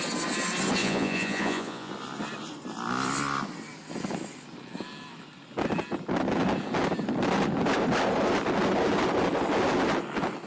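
Small dirt bike engines running and revving as the bikes ride around a dirt track. From about halfway through, dense crackling noise covers the engines.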